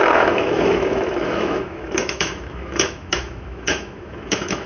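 Two Beyblade Burst tops, Tempest Dragon and Bushin Ashura, whirring as they spin and grind on a plastic stadium floor. From about two seconds in, the whir drops and sharp, irregular clicks come two or three times a second as the tops strike each other.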